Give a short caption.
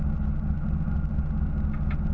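Fishing boat's engine running steadily at idle, a constant low hum with no change in speed.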